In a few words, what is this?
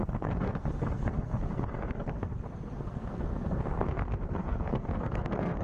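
motorcycle wind noise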